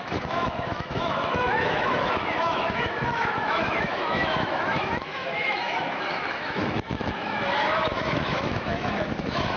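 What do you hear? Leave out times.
Spectators and people courtside talking and calling out in a gymnasium during a basketball game, with a ball bouncing on the court.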